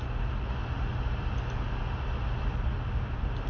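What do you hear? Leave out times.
Steady low background hum with a few faint, sparse keyboard clicks as a command is typed and run in a terminal.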